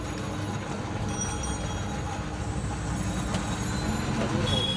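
Motorised sugarcane juice machine running, its rollers crushing cane, with a steady low rumble and thin high whines that come and go.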